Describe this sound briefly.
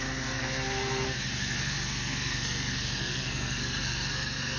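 Engine-driven pressure washer running steadily while its jet hisses against a brick wall and the concrete below it.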